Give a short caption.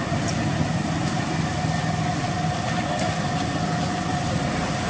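Steady low mechanical hum, like an engine running at idle, over a constant background hiss.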